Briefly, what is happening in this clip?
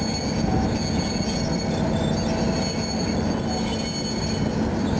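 Kirow KRC1200 railway crane and its wagon rolling slowly along the track: a steady low engine drone and rumble, with the steel wheels squealing on the rails.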